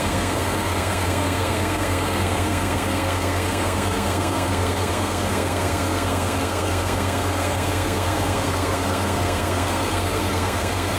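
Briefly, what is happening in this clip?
Vapor blaster running: steady hiss of a 3D-printed nozzle's compressed-air and glass-bead slurry jet blasting a metal part inside the cabinet, over a steady low machine hum.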